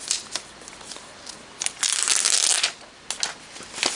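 Protective plastic wrap being pulled off a new iPad: a few light clicks, then a loud rustle of plastic lasting just under a second, about halfway through.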